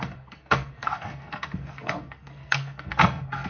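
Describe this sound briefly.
Handsaw cutting a thin wooden strip in a plastic miter box, in quick back-and-forth strokes.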